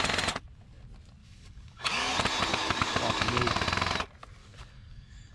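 A power tool running in two bursts with a fast rattling pulse: a short burst at the start and a longer one of about two seconds near the middle.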